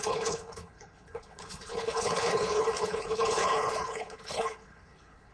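Soaked white chickpeas poured from a glass bowl into water in a pressure cooker, splashing: a short pour at the start, then a longer pour from about two seconds in to nearly five.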